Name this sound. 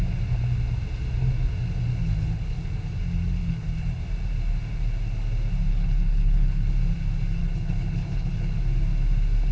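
car engine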